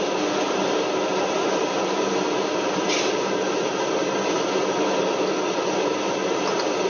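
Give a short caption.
Fried noodles and vegetables stir-fried in a nonstick wok: a steady frying noise with a wooden spatula scraping and knocking against the pan, over a constant mechanical hum.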